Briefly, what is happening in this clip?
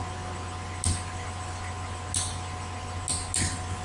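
Computer mouse clicks: a dozen or so sharp clicks at irregular intervals, many in quick pairs.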